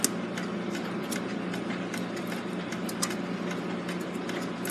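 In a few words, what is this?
clock movement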